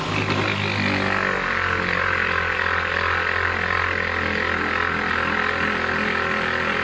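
Cheap corded orbital waxer-buffer switched on and running steadily, a motor hum with a hiss from its soft pad rubbing compound against a plastic headlight lens.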